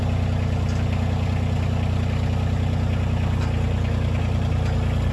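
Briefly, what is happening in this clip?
Kioti CK2610 compact tractor's three-cylinder diesel engine running steadily while the tractor backs its rear carry-all forks under a stack of pallets.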